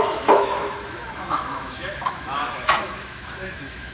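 Steel weight plates and the plate-loaded leg press clanking: two sharp metal knocks close together near the start, the loudest sounds here, and another about three seconds in.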